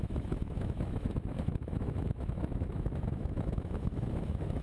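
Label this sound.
car exhaust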